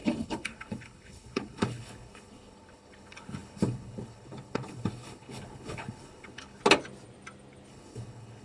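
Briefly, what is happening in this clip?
Scattered metallic clicks and knocks of a spanner working on the alternator's front pivot bolt as it is tightened.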